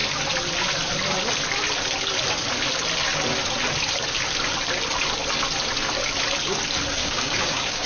Rue de Pourrenque, Fenouillet, France - passage of ecluse
passage of ecluse, water drop
Captation ZOOMH6